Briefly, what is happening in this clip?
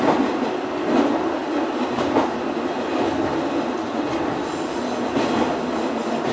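Fukui Railway Type 200 articulated railcar (car 202-2) running along the line: wheels clicking over rail joints at irregular intervals.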